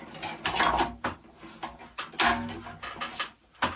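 Clicks and knocks of plastic modules being handled and fitted into a consumer unit, with one loud sharp click a little over halfway through, typical of a blank module snapping onto the DIN rail.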